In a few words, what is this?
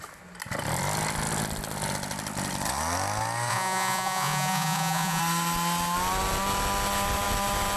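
brush cutter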